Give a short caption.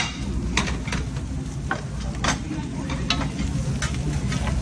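Eggs and meat sizzling on a diner's flat-top griddle and in small egg pans, with frequent short clanks and scrapes of a metal spatula and pans against the grill, over a steady low hum.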